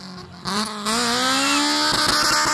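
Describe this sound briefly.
Car engine revving hard during a burnout, with tyres spinning and hissing on the tarmac. The revs sag.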